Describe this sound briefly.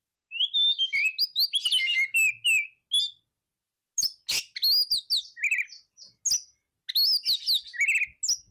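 Oriental magpie-robin singing loud, varied whistled phrases broken by short pauses, mixed with sharp clicks.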